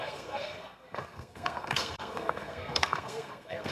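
Foosball table in play: several sharp clacks of the hard ball being struck by the rod men and hitting the table, the loudest about three seconds in, over background chatter.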